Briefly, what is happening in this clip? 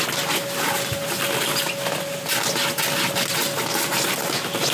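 Hollow plastic ball-pit balls clattering and rustling as a Shetland sheepdog puppy digs and rolls among them.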